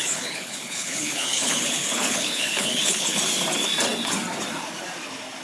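Radio-controlled monster trucks racing on a concrete floor: a high electric-motor whine that rises and glides in pitch over the noise of the tyres, with a few knocks as they land off the ramps.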